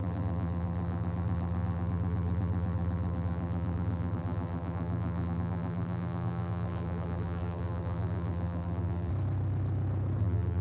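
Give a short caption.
Detroit Diesel 8V92 two-stroke V8 diesel in a 1979 Kenworth W900A idling steadily while still cold, just after a cold start.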